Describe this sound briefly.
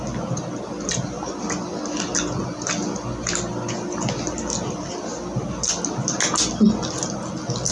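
Shell of a cooked butter garlic shrimp being cracked and peeled apart by hand: irregular sharp clicks and crackles, some clustered in quick runs, with wet chewing between them.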